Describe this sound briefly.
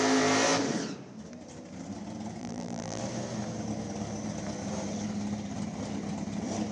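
Drag race car engines at full throttle.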